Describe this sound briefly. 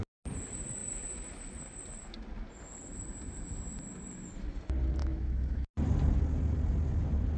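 A car being driven, its engine and road noise making a steady low rumble.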